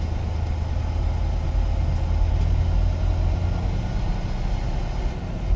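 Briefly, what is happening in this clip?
Semi truck's diesel engine running with a steady low rumble, heard from inside the cab as the truck rolls slowly along.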